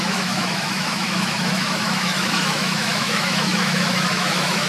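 Steady outdoor background noise with a constant low hum, like distant engine or traffic noise.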